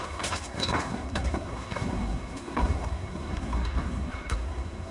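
Stunt scooter clattering on the driveway: sharp knocks of the deck and wheels hitting the ground at the start, about a second in and again near three seconds, with lighter rattling between.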